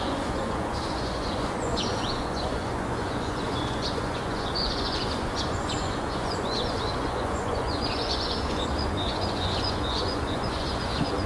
вулиця Трудова, Костянтинівка, Донецька область, Украина - Звуки воробьев
Щебет воробьев
Звук: Zoom H2n